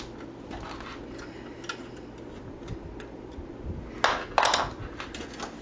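Small metallic clicks and rattles from a screwdriver driving screws into a steel hard-drive cage as it is handled, with a few loud metal clanks about four seconds in.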